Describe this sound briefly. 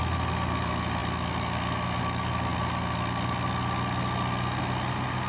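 New Holland Fiat 640 tractor's four-cylinder diesel engine running steadily under load, driving a wheat thresher through its PTO, the thresher running along with it. A steady drone carries a faint wavering whine, with a few brief low swells.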